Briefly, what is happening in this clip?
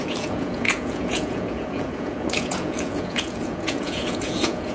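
Wooden chopsticks clicking and scraping against a bowl as food is shoveled into the mouth, with chewing. The clicks come irregularly and often all the way through.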